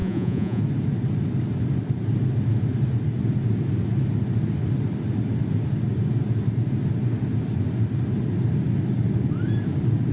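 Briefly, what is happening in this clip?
Steady jet airliner cabin noise on the approach to land: engine and airflow noise heard from inside the cabin, a deep even rumble at a constant level.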